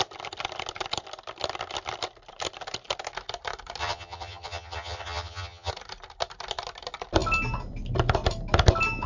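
Fast typing on a GrabShell mechanical keyboard, the keys clacking in quick runs. About seven seconds in, the typing turns louder and heavier, with short beeps roughly once a second.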